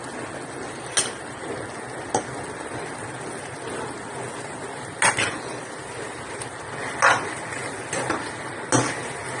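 A handful of short, sharp clicks and light knocks of cookware, about six spread over ten seconds, the loudest about five and seven seconds in, over a faint steady background.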